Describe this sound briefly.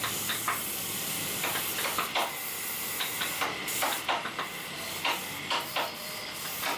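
Wood lathe spinning a chair-leg blank while a hand-held turning tool works the wood: a steady hiss with rapid, irregular scratchy ticks.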